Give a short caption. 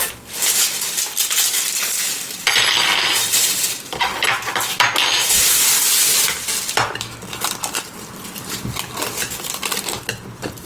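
Takeout food being unpacked and laid out on a table: scattered clinks and knocks of plates, bowls and containers.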